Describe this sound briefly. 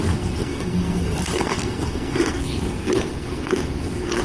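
Close-up biting and chewing of compressed cornstarch chunks: irregular sharp, dry crunches, a few louder bites among many softer ones, over a steady hiss of rain.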